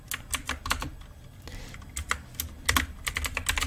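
Typing on a computer keyboard: quick, irregular key clicks, with a short pause about halfway through.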